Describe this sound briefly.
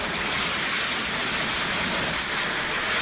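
A multi-storey house collapsing: a loud, continuous rush of falling masonry and debris that holds steady throughout.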